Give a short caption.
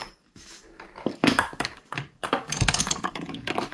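Home-made chain-reaction contraption running: dominoes toppling and small objects knocking, rattling and dropping along wooden tracks and plastic cups. It comes as irregular clusters of clicks, clatters and thunks with short lulls between.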